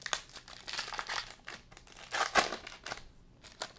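Foil wrapper of a Donruss Optic trading-card pack crinkling and tearing as hands pull it open, in irregular bursts, loudest about two and a half seconds in.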